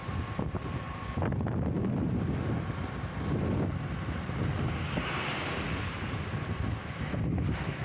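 Wind buffeting the microphone on a moving motorcycle, over a steady low rumble of engine and road noise, with a brief louder hiss about halfway through.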